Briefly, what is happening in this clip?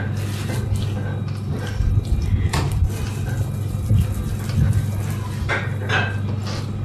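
Hands rolling and patting wet minced-meat and soaked-bread mixture into meatballs: soft squishing with a few short slaps spread through, over a steady low hum.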